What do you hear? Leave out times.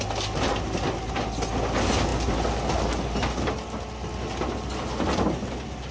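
Komatsu skid steer's diesel engine running while its grapple crushes and tears apart an old camper.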